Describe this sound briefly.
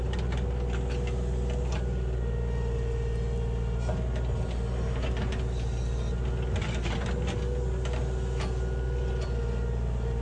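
Kubota KH-60 mini excavator's diesel engine running steadily under work, with scattered knocks and scrapes as the bucket digs dirt and wood around a large stump.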